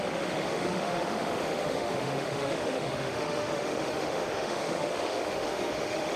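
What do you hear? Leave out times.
Steady running noise of radio-controlled model trucks and construction machines, heard over the hum of a busy exhibition hall.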